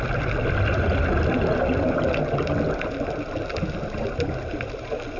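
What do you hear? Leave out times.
Scuba diver's regulator breathing underwater.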